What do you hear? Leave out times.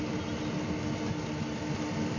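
Twin 250 hp Yamaha outboard motors on a wooden speedboat running steadily at cruising speed, a constant loud drone with no change in pitch.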